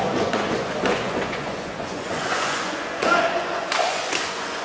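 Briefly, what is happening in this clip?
Ice hockey play in an echoing arena: several sharp clacks and thuds of sticks, puck and boards over a steady hall din, with scattered voices of players and spectators.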